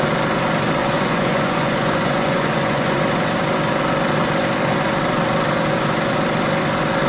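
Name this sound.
bandsaw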